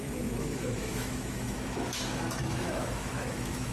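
Two sharp metallic clinks about half a second apart near the middle: a metal ladle striking a metal pot or serving bowl while ful is dished up. Under them is a steady hum with a murmur of voices.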